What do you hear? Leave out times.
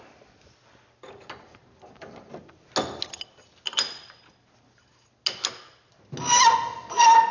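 Metal working noises on half-inch steel all-thread held in a bench vise: a few sharp clanks.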